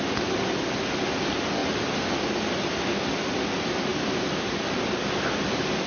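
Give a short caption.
Steady, even hiss of audio equipment noise with a faint low hum underneath: the poor recording sound of a new setup.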